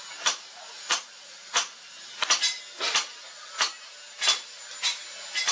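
Hammer blows forging a red-hot steel machete blade on an anvil, about one and a half sharp metallic strikes a second, with a quick double strike about two seconds in.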